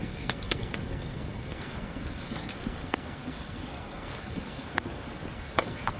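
Wood fire crackling, with irregular sharp pops from the burning embers.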